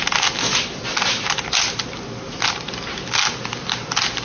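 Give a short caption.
Plastic 3x3 Rubik's Cube being turned by hand, its layers clacking as they rotate in quick, irregular runs of clicks with short pauses between moves.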